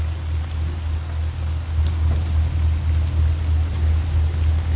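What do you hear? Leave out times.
Steady rain falling, with faint scattered drop ticks and a steady low hum underneath.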